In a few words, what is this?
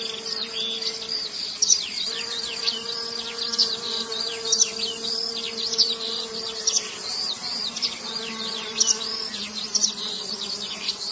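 drone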